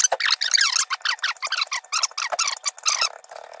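Chef's knife chopping onion on a wooden cutting board: a quick, uneven run of crisp chops, about five a second.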